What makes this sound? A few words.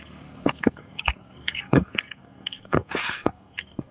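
vehicle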